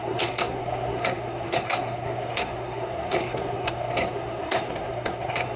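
Kodak Carousel 850H slide projector with its cooling fan humming steadily, while its slide-change buttons are pressed again and again and the mechanism cycles with sharp clicks, many in quick pairs, about a dozen in all.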